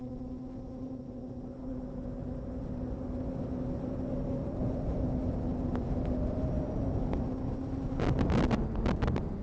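DJI F450 quadcopter's motors and propellers humming steadily, heard from a recorder mounted on the aircraft, with wind rushing over the microphone. The pitch lifts briefly about halfway through, and a loud gusty rush of wind comes near the end as the quadcopter banks.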